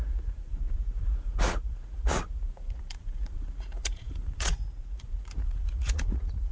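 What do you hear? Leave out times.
Footsteps crunching over loose rock and gravel, with brush scraping and a steady low rumble underneath.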